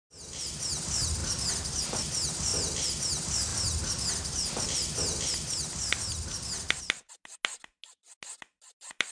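Scratchy rubbing noise with rapid, repeated swishes and low thumps. It cuts off abruptly about six and a half seconds in, followed by a string of separate sharp clicks.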